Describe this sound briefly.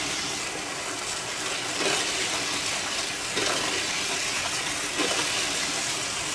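Battery-powered Plarail toy trains running on plastic track.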